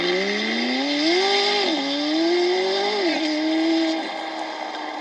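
A car engine accelerating hard through the gears: its pitch climbs, drops at a gear change about two seconds in, climbs again and drops at a second change just past three seconds, then holds briefly before falling quieter near the end.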